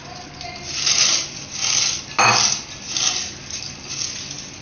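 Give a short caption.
Crisp fried papad being crushed by hand in a glass bowl, crackling and crunching in short bursts.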